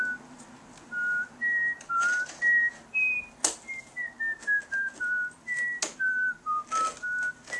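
A person whistling a slow tune in clear separate notes, some stepping down in pitch. Over it, a few sharp clicks of scissors cutting into the cardboard box, the loudest about three and a half seconds in and another about two and a half seconds later.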